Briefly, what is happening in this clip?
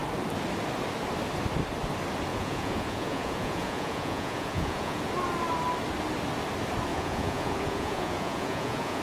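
Water rushing steadily as it swirls over the floor of a gravitational water vortex power plant's rotation basin.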